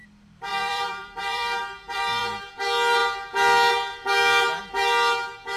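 Mitsubishi Xpander's anti-theft alarm sounding the car horn in a steady run of loud, evenly spaced blasts, about eight in six seconds, starting just under a second in. It is triggered by opening a locked door from inside with the alarm armed.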